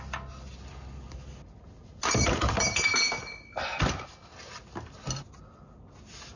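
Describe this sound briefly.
Metal hand tools clinking and knocking as a cap-type oil filter wrench and ratchet are fitted onto the oil filter housing. There are a couple of single knocks.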